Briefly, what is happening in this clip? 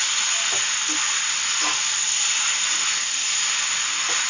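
Penne pasta sizzling as it is sautéed on high flame in a metal kadai.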